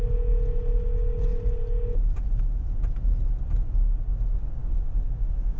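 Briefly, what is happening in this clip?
Low road and engine rumble inside a moving car's cabin.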